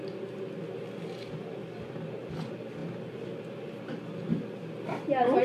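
Steady fan-like hum with faint rustles and small clicks of hands opening a packet. A voice comes in about four and a half seconds in.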